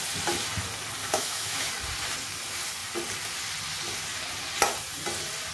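Metal spatula stirring and tossing cauliflower, onion and tomato with spice powders in a hot metal kadai: a steady frying sizzle with a few sharp clinks of the spatula against the pan, the loudest nearly four and a half seconds in.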